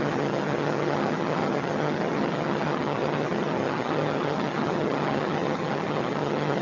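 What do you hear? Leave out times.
Ocean surf breaking.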